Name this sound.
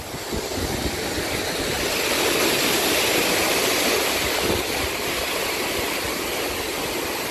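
ocean surf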